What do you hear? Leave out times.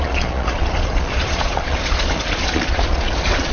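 Running water trickling and splashing, like a small stream, over a steady low rumble.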